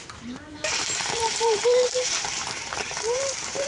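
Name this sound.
frying egg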